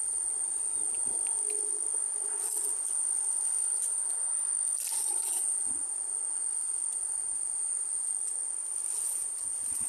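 Insects trilling steadily at one high pitch, unbroken throughout. Two sharp clicks stand out, about a quarter and halfway through.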